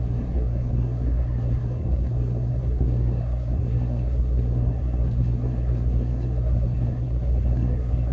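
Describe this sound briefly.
Three-blade ceiling fan running steadily: a constant low motor hum under the even rush of its spinning blades.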